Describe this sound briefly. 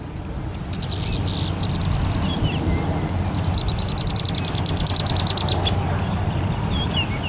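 Outdoor ambience: birds calling over a steady low rumble.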